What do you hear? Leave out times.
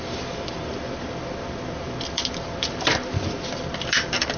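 Scissors snipping small pieces of ribbon: a handful of short, sharp snips spread out with pauses between them.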